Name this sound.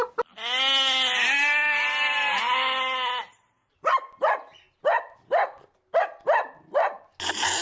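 farm animals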